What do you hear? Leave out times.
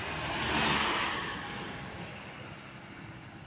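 Heavy diesel trucks, among them loaded dump trucks, passing close by one after another.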